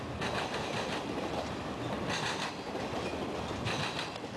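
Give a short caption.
Piggyback intermodal freight train rolling past, its flatcars loaded with semi trailers. There is a steady loud rumble of wheels on rail, with repeated clacks as the wheels cross rail joints.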